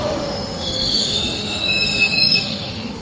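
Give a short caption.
London Underground Jubilee line 1996 Stock train braking into the platform.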